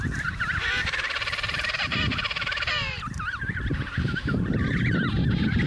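Emperor penguins calling. A long, pulsing call starts about half a second in and lasts about two seconds, then a run of short, wavering whistles follows.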